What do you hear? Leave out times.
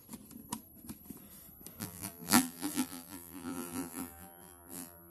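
Thin plastic water bottle handled in the fingers.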